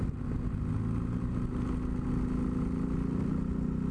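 Yamaha XT 660 Z Ténéré's single-cylinder engine running at a steady pace while riding, its pitch holding even throughout.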